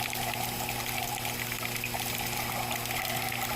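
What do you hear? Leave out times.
Underwater ambience picked up by a submerged camera.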